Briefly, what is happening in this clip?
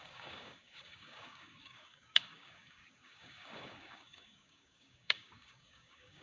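Rustling and crumbling of soil, roots and leaves as bare hands pull at a taro plant and break clods of earth from a dug hole, in short bursts.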